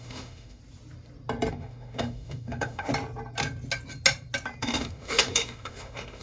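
Brass P-trap parts clinking and knocking against each other and the drain fittings as they are handled and fitted under a sink: irregular sharp metallic clicks, several a second, starting about a second in.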